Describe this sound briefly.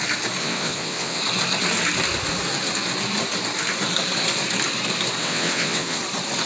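Four HO-scale slot cars lapping a plastic oval track at about half throttle: the steady high whine of their small electric motors with the light rattle of the cars running in the slots.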